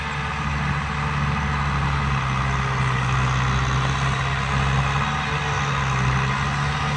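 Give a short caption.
Farm tractor engine running steadily.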